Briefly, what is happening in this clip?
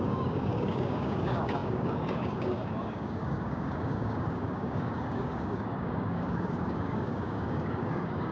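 Steady outdoor background noise with indistinct voices talking at a distance.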